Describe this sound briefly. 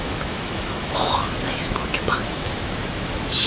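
Soft whispered speech: a few short, breathy phrases with hissy 's' sounds.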